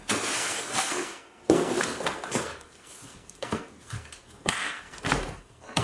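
Rustling and clattering of things being handled and moved, with a sharp knock about two seconds in.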